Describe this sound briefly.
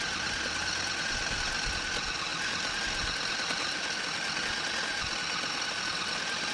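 Small electric mini sewing machine running steadily as fabric is fed under the needle, a continuous motor whir with the needle mechanism clattering along.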